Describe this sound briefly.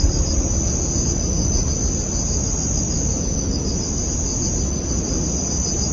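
Insect chorus of crickets, one steady high, rapidly pulsing trill over a continuous higher tone, with a low even rumble underneath.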